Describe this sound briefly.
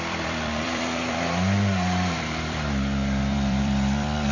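Stihl MS880 chainsaw, a large two-stroke saw, running while cutting slabs from a big willow log. The engine pitch repeatedly dips and recovers as the bar works in the cut.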